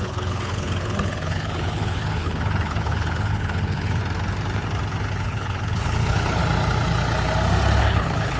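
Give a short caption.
Sonalika DI 42 RX tractor's diesel engine running steadily at low speed while it pulls a trolley loaded with mud, with a few short knocks scattered through.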